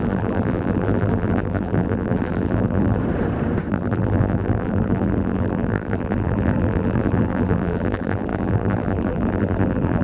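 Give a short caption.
Diesel-electric freight locomotive (Romanian 060-DA, Sulzer engine) running steadily with a heavy freight train, its engine a steady drone mixed with wheel and rail noise. The wheels clatter over rail joints.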